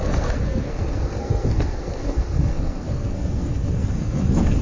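Steady wind buffeting on the microphone mixed with tyre noise from an e-bike rolling over a rough dirt path, with a few light knocks from bumps, the clearest near the end.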